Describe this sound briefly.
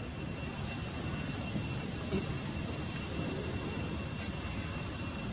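Outdoor ambience: a steady, high-pitched insect drone over a constant low rumble.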